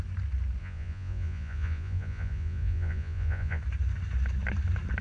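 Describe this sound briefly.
A Pontiac car driving: a steady low rumble of engine and road noise.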